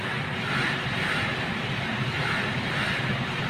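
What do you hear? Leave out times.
Large ventilation fan blower running steadily, air rushing through a louvered grille: a loud, even whoosh with a low hum beneath it.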